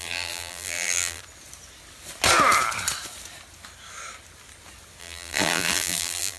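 Two heavy axe blows into a firewood round on a chopping block, about three seconds apart, each followed by a short crackle of wood fibres tearing. The round is knotty and warped, and hard to split by hand.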